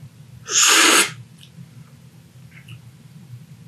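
A single loud, hissy slurp, about half a second long and about a second in: coffee sucked hard off a cupping spoon, the forceful aspirating slurp used in coffee cupping to spray the brew across the palate.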